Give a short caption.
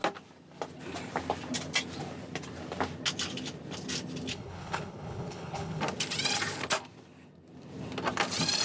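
Irregular clicks, taps and rattles of hard plastic scooter bodywork and fasteners being handled and fitted, coming in clusters.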